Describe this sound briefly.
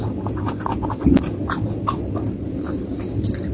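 Close-miked chewing of a mouthful of rice and curry: a steady run of wet mouth clicks and smacks, with one louder knock late on.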